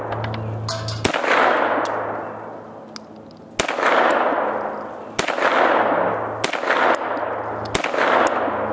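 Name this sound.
pistol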